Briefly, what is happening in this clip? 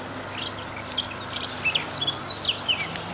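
Small birds chirping and twittering on and off.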